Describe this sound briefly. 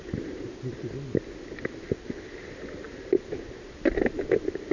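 Mountain bike riding over a gravel track.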